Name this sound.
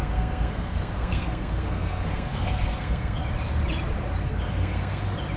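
bird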